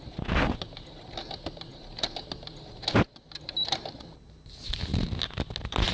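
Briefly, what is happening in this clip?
Irregular clicks and rustling of fabric being handled and guided under a sewing machine's presser foot.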